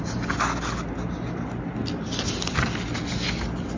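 Paper pages of a booklet rustling as they are handled, in two stretches of a second or so each.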